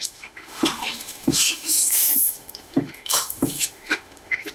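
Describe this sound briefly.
Close-miked eating sounds of roast pork belly and spicy bibim-myeon noodles: wet chewing and lip-smacking clicks.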